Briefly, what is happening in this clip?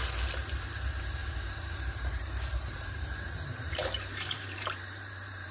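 Masala cooking in a pot on the stove.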